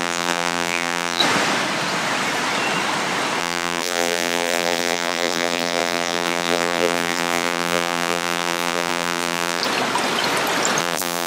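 Small rocky river running over stones and little cascades: a steady rush of water that steps up in level about three and a half seconds in and again near the end, where it is loudest.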